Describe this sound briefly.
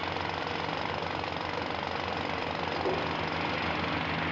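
Pneumatic rock drills hammering in a fast, dense rattle, drilling blast holes in the rock.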